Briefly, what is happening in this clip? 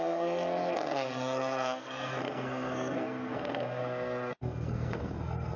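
Several cars accelerating away one after another, their engine notes rising again and again through the gears.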